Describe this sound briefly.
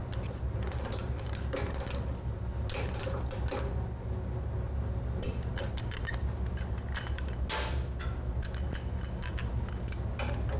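A click-type torque wrench ratcheting and clicking as motorcycle sub-frame bolts are tightened to 40 ft-lbs, with scattered small metallic clinks of tools and hardware.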